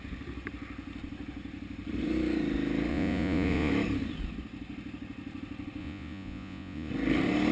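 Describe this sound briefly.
KTM 990 Adventure's V-twin engine pulling at low speed up a rocky trail, with repeated bursts of throttle.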